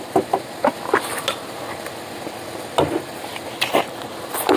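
Scattered light clicks and clacks of 9mm cartridges and a pistol being handled while the gun is readied to shoot, with a few sharper clicks about three seconds in and near the end.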